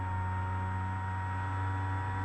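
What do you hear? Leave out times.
RC plane's motor and propeller running steadily, heard from a camera on the plane itself, a loud hum with a whine over a rush of air.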